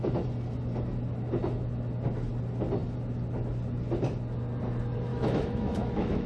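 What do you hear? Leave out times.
JR Kyushu 783 series limited-express electric train running at speed, heard from inside the front car. A steady low hum sits under the rumble of wheels on rail, with scattered clicks throughout.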